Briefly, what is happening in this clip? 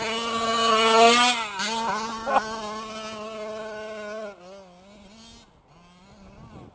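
Losi 5IVE-T 1/5-scale RC truck's petrol two-stroke engine revving up and down over and over as it is driven.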